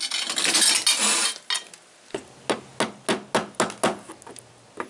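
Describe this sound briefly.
Rubber mallet striking a taped single-pane plate glass window in a quick series of blows, with breaking glass and clinking shards.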